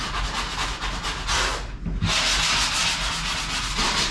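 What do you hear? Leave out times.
Sanding block rubbed by hand over dried drywall joint compound: a rapid, scratchy back-and-forth rasp that stops briefly a few times between runs of strokes.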